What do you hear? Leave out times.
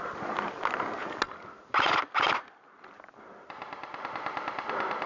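Airsoft guns firing: a couple of single sharp cracks.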